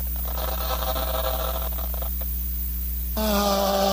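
Steady low electrical hum in a quiet pause. About three seconds in, a man starts singing a long held note through the microphone and it gets louder.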